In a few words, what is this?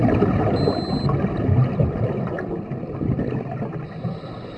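scuba bubbles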